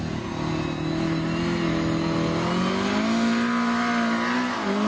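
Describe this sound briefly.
Sporting trials car engine revving up and down as the driver works the throttle, its pitch rising and dipping repeatedly.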